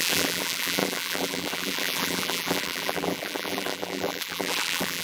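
Hot oil sizzling in a cooking pan: a steady hiss with dense small crackles.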